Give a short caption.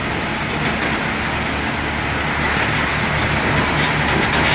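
Diesel locomotive and flatcar passing close by on the track.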